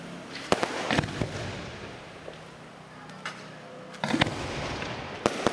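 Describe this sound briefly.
Aerial fireworks display bursting overhead.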